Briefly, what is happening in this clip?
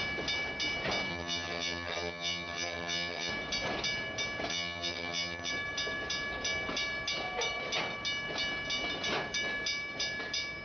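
Freight train's boxcars rolling past a grade crossing, wheels clicking over the rails.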